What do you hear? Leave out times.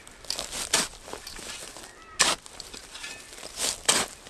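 Steel-bladed shovel digging into grassy soil.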